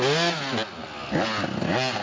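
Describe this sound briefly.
Dirt bike engine running steadily.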